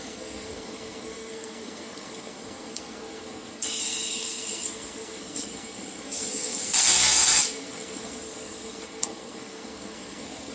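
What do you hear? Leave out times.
TIG220P AC/DC inverter TIG welder switched on and running, with a steady hum and a steady whine.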